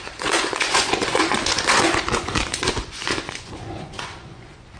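Wrapper of a baseball card pack torn open and crinkled by hand: a quick run of crackles that dies away after about four seconds.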